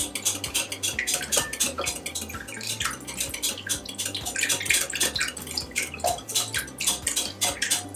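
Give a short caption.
Wire whisk beating a liquid mix of eggs, melted butter and milk in a glass bowl: fast, steady clicking of the wires against the glass.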